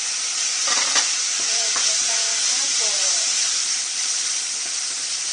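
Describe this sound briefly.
Pineapple pieces sizzling in hot oil in a wok, loudest as they go in and slowly dying down, while a spatula stirs them.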